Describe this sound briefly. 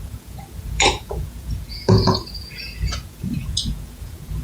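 A few faint clicks and taps of a clear plastic cup and tableware being handled at a table.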